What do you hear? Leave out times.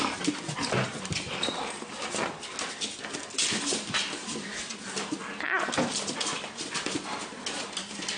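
Two dogs, a chocolate Labrador and a Treeing Walker Coonhound, playing tug-of-war with a toy: scuffling and clicking on a wood floor, with occasional dog whines and other brief dog vocal sounds.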